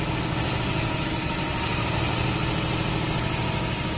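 Heavy lorry's diesel engine running steadily at low revs, a deep even idle.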